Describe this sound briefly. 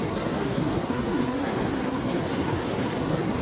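Hurricane-force wind blowing steadily through the trees and shrubs, buffeting the microphone.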